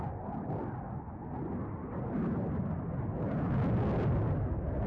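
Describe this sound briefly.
US Navy F/A-18 Hornet's twin jet engines making loud, ragged jet noise with crackle as it flies overhead.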